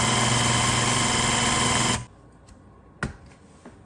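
Electric blender motor running steadily while mincing raw chicken, switched off abruptly about two seconds in. A single sharp click follows about a second later.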